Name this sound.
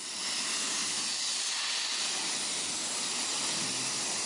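air blow gun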